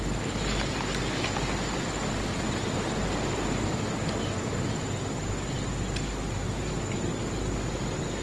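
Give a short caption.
Steady high-pitched insect chorus over an even outdoor hiss, with a few soft clicks scattered through it.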